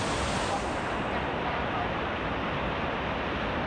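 Steady rushing noise with a deep rumble underneath; the highest part of the hiss drops away about a second in.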